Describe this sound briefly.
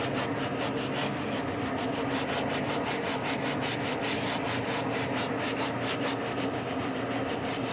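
Brush head of a Bissell foam spot-cleaner can scrubbing back and forth on a woven fabric car seat to lift a spilled-food stain.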